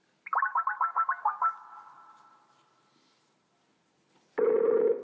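A ringing trill of about nine quick pulses lasting just over a second, fading out. A few seconds later comes a short, loud burst with a steady hum in it.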